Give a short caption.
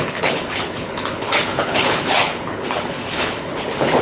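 Christmas wrapping paper crinkling and tearing as small dogs nose and chew at presents on a hardwood floor.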